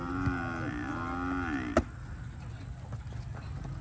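Cattle lowing in one long drawn-out moo, then a single sharp smack about two seconds in as the volleyball is struck.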